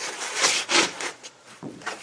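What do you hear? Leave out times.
Foam packing blocks rubbing and squeaking against a cardboard box as they are pulled out by hand, with cardboard scraping and knocking in irregular bursts.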